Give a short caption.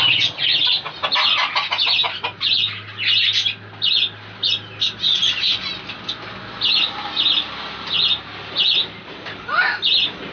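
Caged lovebirds chirping shrilly and repeatedly.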